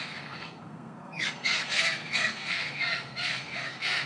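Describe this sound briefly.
Parrots squawking in rapid runs of harsh, screeching calls.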